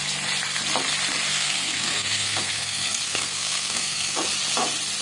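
Chopped onions, peanuts and chillies sizzling in hot oil in a metal kadai while being sautéed, with a slotted metal spatula scraping and tapping against the pan now and then.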